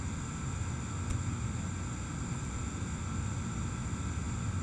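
Steady machine-like background hum and rumble, strongest in the low end, with a few faint steady high-pitched whines running through it.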